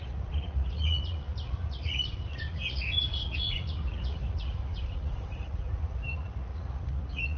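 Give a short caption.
Birds chirping in short, high notes that come in three spells with pauses between, over a steady low rumble.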